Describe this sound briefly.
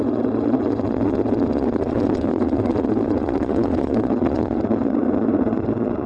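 Motorcycle cruising at a steady speed, heard from the rider's seat: an even rush of wind and engine noise.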